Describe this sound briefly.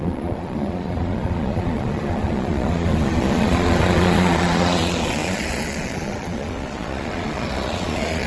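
Class 158 diesel multiple unit running into the station.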